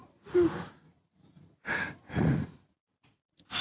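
A person sighing and breathing out heavily, about four short breaths with silence between them.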